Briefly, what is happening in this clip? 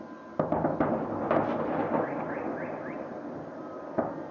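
Aerial firework shells bursting in quick succession: repeated bangs and crackling.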